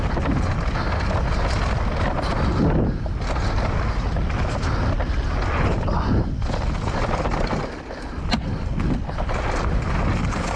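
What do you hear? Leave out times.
Wind rushing over the microphone of a mountain bike descending a dirt trail, with tyres rolling over the dirt and the bike rattling over bumps. The rush is steady.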